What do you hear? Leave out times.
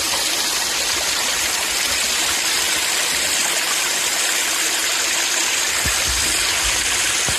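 Small waterfall and creek water splashing and trickling over rocks.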